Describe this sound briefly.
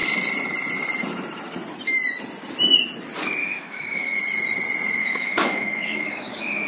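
Caged songbirds chirping and singing, with two long held whistling notes and several short chirps.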